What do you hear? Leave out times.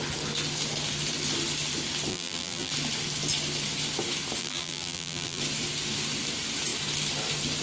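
Freshly added chopped onions sizzling in a little oil in a nonstick frying pan, a steady hiss with scattered small pops and crackles.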